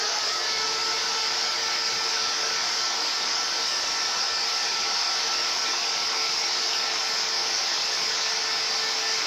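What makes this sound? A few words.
router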